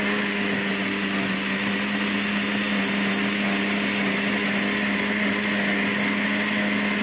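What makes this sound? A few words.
blender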